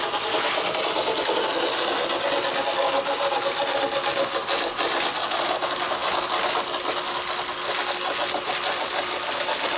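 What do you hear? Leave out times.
A magnetic sand drawing machine running: its motor-driven gear train gives a steady mechanical whir with fast, fine ticking from the meshing teeth.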